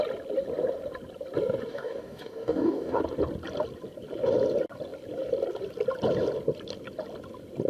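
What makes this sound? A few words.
water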